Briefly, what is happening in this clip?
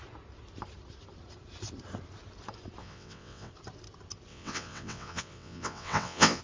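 Handling noise from a patio umbrella's black plastic upper disk and its ribs being worked by hand: scattered clicks, taps and knocks, with a few sharper knocks spread through.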